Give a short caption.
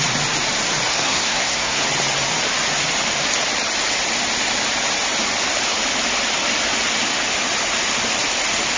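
Artificial waterfall pouring down a rock wall into a small stream that cascades over rocks: a steady, unbroken hiss of falling and splashing water.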